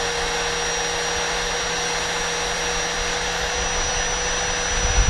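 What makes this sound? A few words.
angle grinder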